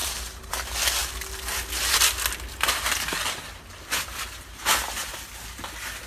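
Irregular crunching and rustling of footsteps on debris and of brushing against dry vines while stepping into a cluttered shed, in several short uneven bursts.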